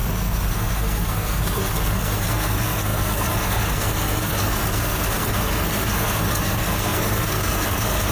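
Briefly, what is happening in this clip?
Farm tractor engine running steadily at an even speed, powering a mounted trench-digging machine for harvesting Chinese yams.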